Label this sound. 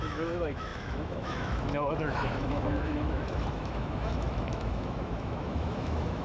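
woman's voice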